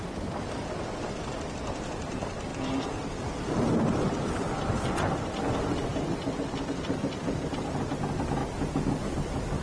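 Sailing-ship ambience mix: a steady rushing wash of water with a louder swell about four seconds in and a sharp knock just after five seconds. Faint low creaks of wooden timbers run through the second half.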